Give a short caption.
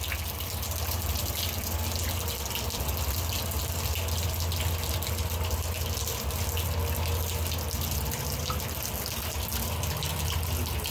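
Steady rain falling, a constant hiss thick with small pattering drips, over a steady low rumble.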